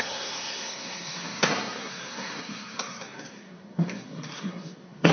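Drywall being forced into place around a steel door frame: a scraping hiss for the first couple of seconds, then three sharp knocks and thumps, the loudest about five seconds in.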